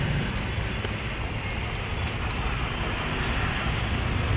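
Steady street background noise: passing road traffic and general outdoor hubbub, with a low rumble and no distinct event.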